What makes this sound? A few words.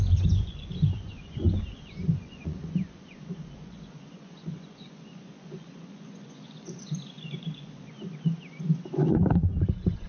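bird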